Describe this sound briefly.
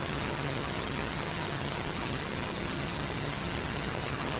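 Steady rush of whitewater tumbling over rocks in a mountain stream.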